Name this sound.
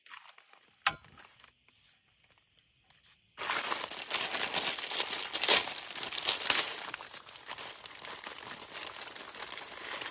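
plastic packet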